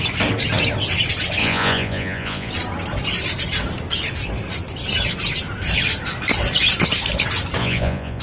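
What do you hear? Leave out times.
A flock of small parrots, lovebirds and parakeets, chirping and chattering in an aviary, with many short high calls overlapping without a break.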